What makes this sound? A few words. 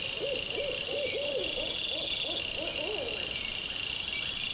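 night insects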